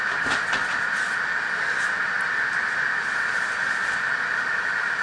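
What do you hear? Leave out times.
A steady, even hiss that does not change.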